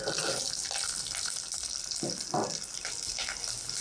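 Whole peeled shallots sizzling and crackling in hot oil with mustard seeds and fenugreek in a stainless steel pot, a steady hiss with scattered pops.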